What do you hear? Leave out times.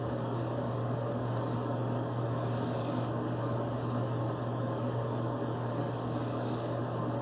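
A steady low hum.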